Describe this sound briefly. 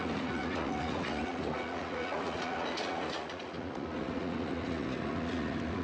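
Diesel engines of a Caterpillar 320D excavator and a road roller running steadily under load, with scattered knocks and scrapes of the bucket and tools on fresh asphalt.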